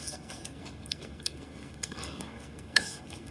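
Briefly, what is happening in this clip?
A person eating spoonfuls of bathup noodle soup, chewing close to the microphone, with scattered short clicks and smacks over a steady low hum.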